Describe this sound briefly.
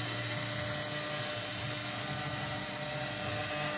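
CNC router spindle running with a V-shaped engraving bit cutting lettering into a white plastic sheet: a steady high whine over the cutting noise. Lower motor hums shift in pitch in steps as the machine moves the head from stroke to stroke.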